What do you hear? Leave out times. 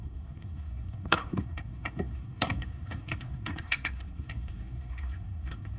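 Irregular small metallic clicks and clinks of a hand tool working a glow plug loose from the cylinder head of a Toyota 1KZ-TE 3.0 L diesel, over a steady low hum.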